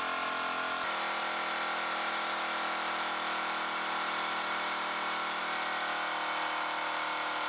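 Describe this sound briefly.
Wilesco D222 toy live steam engine running fast under load, belt-driving a small Jensen dynamo: a steady whirring hum with hiss.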